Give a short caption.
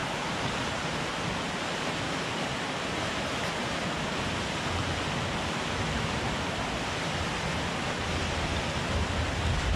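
An inflatable stand-up paddleboard bumping and knocking as someone climbs onto it.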